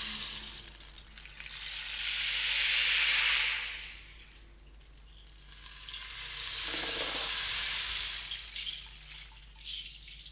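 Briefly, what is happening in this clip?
Gong played in a slow wash.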